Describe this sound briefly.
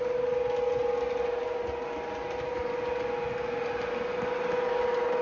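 Model Class 92 electric locomotive with Caledonian Sleeper coaches running on the layout track: a steady motor whine with faint wheel clicks.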